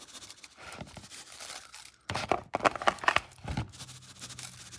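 Bare hands tossing raw, salted smelt fish in a plastic bowl. It is a run of quick, wet handling noises as the fish rub and knock against each other and the plastic, louder from about two seconds in.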